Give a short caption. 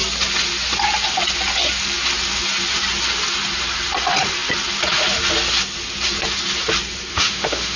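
Ground meat and mushrooms sizzling in a nonstick frying pan, with spoons clicking and scraping against the pan as a thick creamy sauce is spooned in and stirred through.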